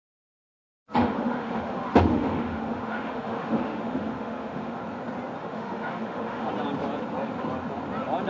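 Outdoor racetrack ambience at the starting gate while horses are loaded: a steady wash of distant crowd and voices that starts suddenly after a second of silence, with a single sharp knock about two seconds in.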